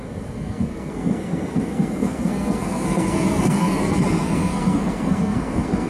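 Multiple-unit passenger train running past along the platform: a rumble with irregular wheel knocks over the rails, growing louder as the train draws alongside, at its loudest about halfway through.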